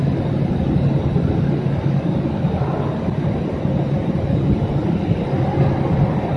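Laser engraving machine running over a steel mold plate: a steady, noisy mechanical hum with a low drone.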